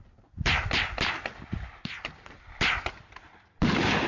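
Three gunshots on a shooting range, each a sharp crack that trails off: one about half a second in, one near three seconds, and the loudest just before the end.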